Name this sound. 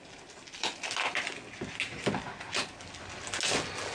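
shrink-wrap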